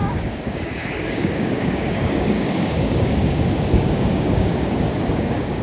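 Ocean surf washing onto a beach, a steady rushing noise, with wind buffeting the microphone.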